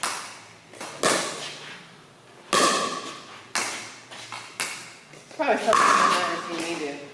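Pickleball paddles striking balls on serves, with the balls landing on the court: a series of about seven sharp pops roughly a second apart, each with a short echo in the indoor court.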